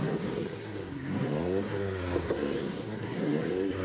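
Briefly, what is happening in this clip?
Nissan 200SX S14a's turbocharged SR20DET four-cylinder engine heard at an aftermarket exhaust with a large single tip.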